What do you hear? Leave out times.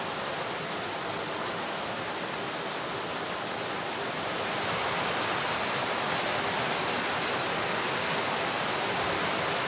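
Shallow mountain stream flowing over smooth bedrock slabs, a steady rushing of water.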